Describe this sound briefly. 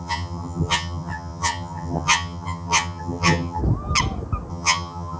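Waterfowl on a pond calling.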